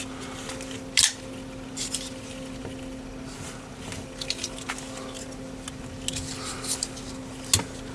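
Smith & Wesson First Response rescue knife flicked open on its assisted-opening mechanism with one sharp metallic click, then a few faint handling ticks. Near the end the blade is folded shut with a second, softer sharp click.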